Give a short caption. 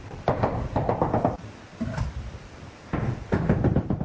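Granite stair slab being pushed and pressed by hand into its mortar bed, making two spells of rough knocking and scraping of stone on grit.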